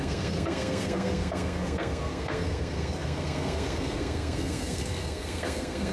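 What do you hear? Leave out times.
A32 (Bombardier Flexity Swift) tram running, heard from inside the car: a steady rumble of wheels on rail with a few sharp clicks over rail joints. Faint tones slide down in pitch now and then.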